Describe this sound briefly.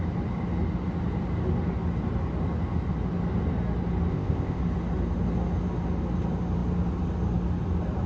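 Yongin EverLine Bombardier Innovia ART 200 light-metro car running steadily between stations, heard from inside the car: a continuous running rumble with a steady low hum.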